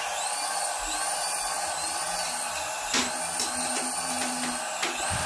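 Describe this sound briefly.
Toy RC helicopter's small electric motors and rotors whirring with a steady high-pitched whine.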